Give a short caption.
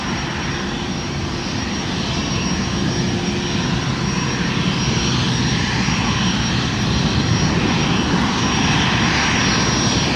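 Boeing 737 MAX 8-200's CFM LEAP-1B turbofan engines at takeoff thrust, a continuous jet roar.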